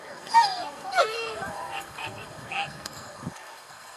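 A young German Shepherd Dog whining: two short high cries about half a second apart, each falling sharply in pitch.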